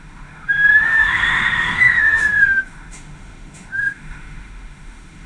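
Storm wind whistling through window shutters: a high whistle swells and fades over about two seconds, then a brief short whistle comes about three and a half seconds in.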